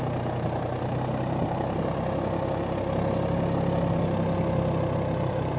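John Deere 5405 tractor's diesel engine running steadily under heavy load, pulling a laser land leveller filled with soil. The engine is lugged down by the load, and its note gets a little louder about two seconds in.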